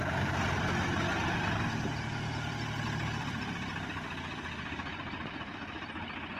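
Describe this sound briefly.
Diesel tractor engines running hard as the Swaraj 855 FE tries to tow the mired Mahindra 375 out of the mud by chain.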